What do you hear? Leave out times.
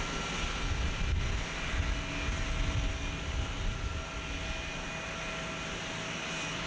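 Airbus A321 jet airliner during pushback: a steady high whine with several held tones and a faint slowly rising pitch, over a low rumble that swells and fades several times.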